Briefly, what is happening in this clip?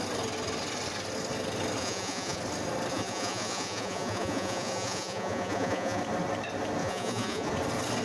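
A hand chisel cutting into a wooden spindle spinning on a belt-driven wood lathe, making a steady scraping hiss of shavings over the hum of the running lathe.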